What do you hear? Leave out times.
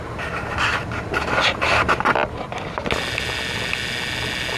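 Scraping and rustling of plastic toy trains being handled.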